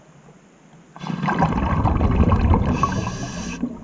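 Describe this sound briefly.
Scuba diver breathing out through the regulator.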